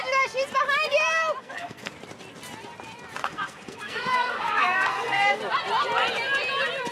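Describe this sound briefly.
People talking and calling out in several bursts, with scattered sharp clicks of field hockey sticks striking the ball.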